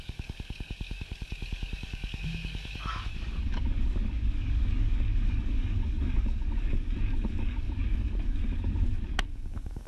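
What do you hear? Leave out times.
A heavy camper truck's engine running as it drives a desert gravel track.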